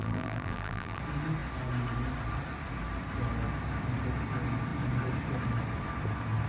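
Model Virginia & Truckee steam locomotive with a Soundtraxx Tsunami2 sound decoder running with its train, its chuffs just barely audible over a steady hum and faint ticking.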